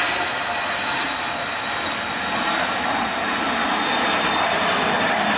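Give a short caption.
Cessna Citation Latitude business jet taking off: its twin turbofans at takeoff power give a steady high whine, slowly falling in pitch, over a rushing jet noise that swells as the aircraft lifts off and climbs away.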